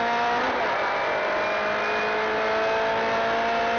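Rally car engine at full throttle, heard from inside the cabin. The revs dip sharply just under a second in, then climb steadily again.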